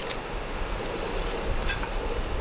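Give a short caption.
Heavy rain falling steadily, an even rushing hiss, with a few sharp metallic clicks and clinks now and then from metal tongs against a stainless steel pot.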